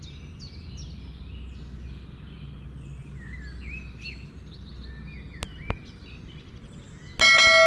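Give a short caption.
Birds chirping and singing in quick repeated trills over a faint low hum.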